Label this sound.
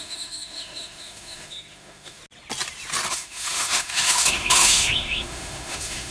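bird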